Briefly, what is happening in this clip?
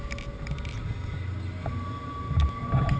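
Wind rumbling on the camera's microphone in irregular gusts.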